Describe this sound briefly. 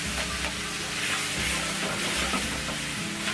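Pancetta and onion sizzling in a stainless frying pan as canned whole tomatoes are added and stirred and broken up with metal tongs.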